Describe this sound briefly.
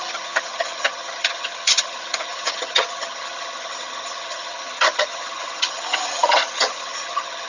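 Irregular clicks, knocks and scrapes of wood and metal as a wooden cabinet is unscrewed and its panels are handled and set down, with loose screws clinking.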